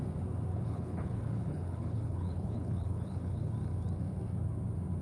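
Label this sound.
bird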